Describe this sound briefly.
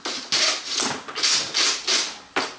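A run of irregular metal scraping and knocking strokes from steel and tools being handled at a workbench.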